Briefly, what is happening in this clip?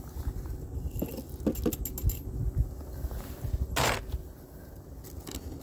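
Small plastic model-railway figures clicking and clattering as they are picked off a station platform and dropped into a plastic storage bin.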